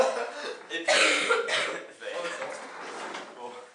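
Indistinct voices, with a loud short burst about a second in, then quieter talk.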